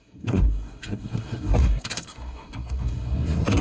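Rear door of a Toyota Tacoma pickup opened and shut: a few sharp thuds and clunks, the loudest about one and a half seconds in. From about two and a half seconds in, the low rumble of the truck driving rises and holds.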